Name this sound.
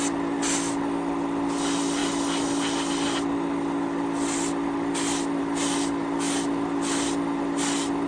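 airbrush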